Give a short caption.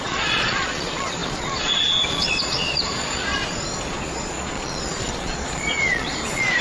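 Several songbirds calling: short downward-slurred whistled notes, quick chirps and brief trills scattered throughout, over a steady background hiss of outdoor ambience.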